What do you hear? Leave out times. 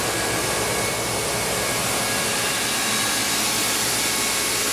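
Compressed air blasting out of the opened drain valve on the air receiver tank of an Atlas Copco GX11 rotary screw compressor, blowing down a little water.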